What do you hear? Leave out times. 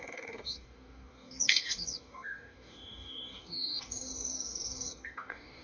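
European starling singing a varied medley.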